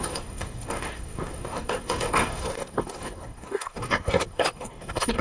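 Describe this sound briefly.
Cordless drill twisting a length of wire whose far end is clamped in a vise. Faint clicks and rattles come first.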